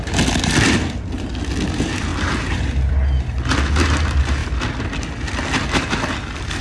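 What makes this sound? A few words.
rustling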